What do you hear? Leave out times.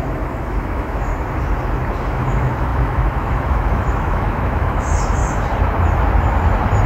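Outdoor ambience: a steady low rumble and hiss that slowly grows louder.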